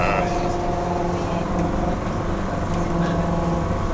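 City bus engine running with a steady hum and a low rumble, heard from inside the passenger cabin.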